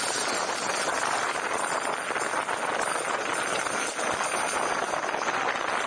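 RedWheels Crosser dual-motor electric scooter (two 1,200 W motors) riding over a rough road surface: a steady, loud rushing of its knobby tyres rolling on the road, with no clear motor whine standing out.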